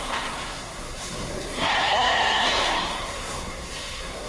This is the sound of Oliver Henry, June Moulder and Janet Robertson of the Shetland Wool Brokers judging wool on the hoof at the Shetland Flock Book. This involves checking the fleeces of sheep in their pens and judging their quality. You can only hear them faintly in this recording - the other sounds are a cow that was also in the Auction Marts, the sounds of the metal gates clanging, and a ram that was baaing.
3 October 2015, 10:17